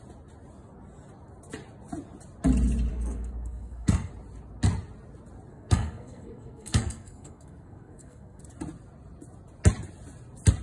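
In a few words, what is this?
basketball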